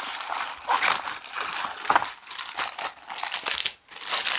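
Packaging crinkling and rustling as it is handled, irregular and crackly, with a brief pause about four seconds in.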